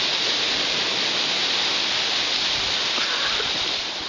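Steady rushing noise of ocean surf and wind on the microphone, even throughout and easing slightly near the end.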